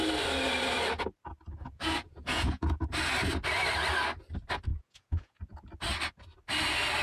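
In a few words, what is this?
power drill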